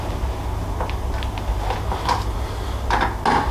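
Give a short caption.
Hand studding tool pushing metal studs into glued holes in a Snowshoe XL fatbike tyre's rubber tread. It gives a series of sharp clicks and knocks.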